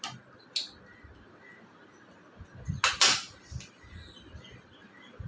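A pizza cutter wheel crunching through a toasted sandwich and scraping on a ceramic plate: a few short scrapes, then one louder, longer crunch about three seconds in.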